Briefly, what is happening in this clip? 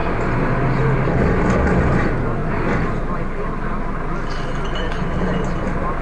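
A garbage truck runs steadily while it is loaded.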